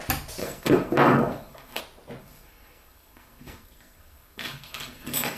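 Handling knocks and thunks as an airsoft rifle is set down and moved on a tabletop, then a quiet stretch and, near the end, small clicks and light metallic clinks as a screwdriver and its bits are picked up.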